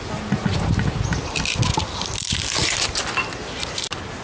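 Knife peeling the dry skin off an onion: the papery skin crackles and tears in short scratchy bits, loudest for about half a second around two and a half seconds in.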